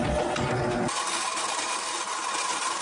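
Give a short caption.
Wire-feed welder laying short welds.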